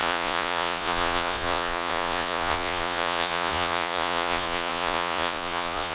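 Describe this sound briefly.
Steady rain falling, an even hiss throughout, with intermittent low rumbles underneath.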